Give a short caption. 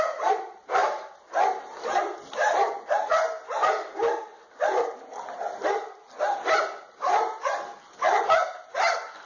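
Dogs barking and yipping in play, almost without a break, the barks coming in quick runs.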